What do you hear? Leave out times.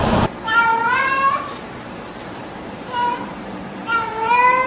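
Domestic cats meowing.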